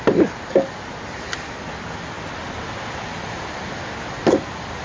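A few sharp clacks of hard plastic vacuum parts knocking as they are handled, over steady background noise.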